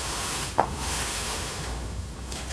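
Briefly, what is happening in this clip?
Hands working bolts and parts loose on a small motorcycle engine: faint rubbing and scraping of metal.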